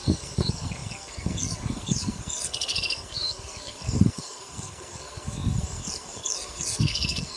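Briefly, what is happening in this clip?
Wild birds chirping and calling, with quick falling notes and short rapid trills.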